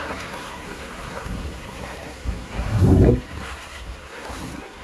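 Legs wading through deep floodwater, the water sloshing and splashing with each step. About three seconds in there is one much louder low splash or thump.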